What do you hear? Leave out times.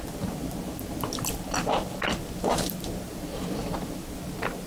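Biting and chewing a thick slab of raw beef: wet mouth clicks and smacks as the meat is torn off and chewed.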